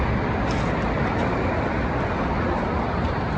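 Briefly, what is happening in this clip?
Steady outdoor traffic rumble, an even hiss and low hum with no breaks, with a few faint light clicks.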